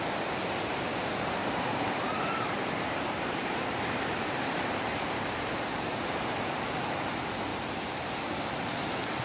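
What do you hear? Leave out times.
Steady, loud rushing of a muddy flash-flood torrent in full spate, a dense unbroken wash of water noise.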